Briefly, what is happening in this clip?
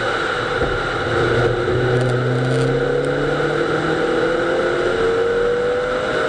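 Nissan Almera GTI rally car's 2.0-litre four-cylinder engine running hard at speed, heard from inside the cabin with loud road and tyre noise.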